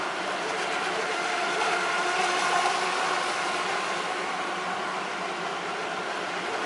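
Electric radio-controlled Electra-class model racing boat running at speed across the water: a steady motor whine over the hiss of its hull and spray, swelling a little about one and a half to two and a half seconds in.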